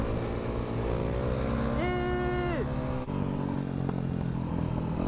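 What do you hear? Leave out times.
Onboard sound of a 2010 Yamaha YZ250F four-stroke single-cylinder dirt bike ridden on the road, its engine note rising and falling with the throttle.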